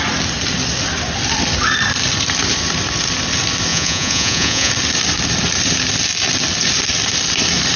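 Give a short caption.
Beef prime rib roast and rib bones sizzling on the grate of a charcoal kettle grill over very hot coals, with a few sharp clicks and pops.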